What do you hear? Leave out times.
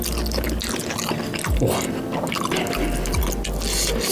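A mouthful of Samyang jjajang instant noodles being slurped in and chewed, with many short wet mouth smacks and clicks.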